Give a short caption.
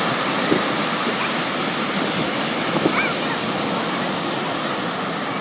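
Ocean surf breaking and washing steadily on a beach.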